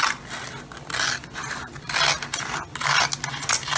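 Scissors cutting through thin clear soda-bottle plastic, a series of crisp snips about one a second.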